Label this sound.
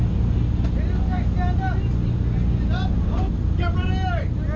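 aircraft engine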